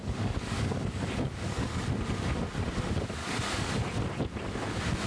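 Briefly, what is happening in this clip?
Wind buffeting the microphone in gusts on the deck of a sailing catamaran under way, over the wash of water past the hulls.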